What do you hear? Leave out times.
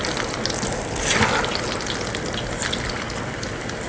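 Cauliflower kofta balls deep-frying in hot ghee.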